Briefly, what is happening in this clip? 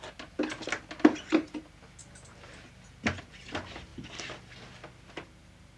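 Hands rummaging in a wooden drawer: papers and cloth rustling, with sharp knocks and clicks as things are moved about.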